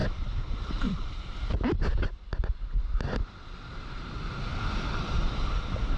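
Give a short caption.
Sea water sloshing and splashing against an action camera at the surface.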